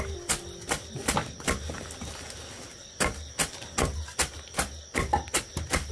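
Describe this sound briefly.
Machete chopping leafy greens against a wooden log block.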